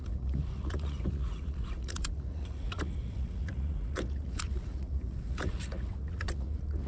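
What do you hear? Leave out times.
Fishing kayak on the open sea: a steady low rumble of wind and water, with scattered sharp clicks and knocks.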